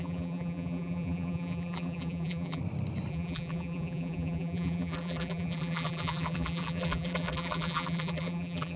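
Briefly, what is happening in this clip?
Whitetail buck chewing and crunching feed from a trough, in two bouts of dense crunching clicks.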